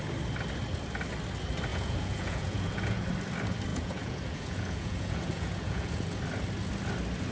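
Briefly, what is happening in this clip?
Steady rumble of tyre and wind noise from a bicycle rolling along a paved road.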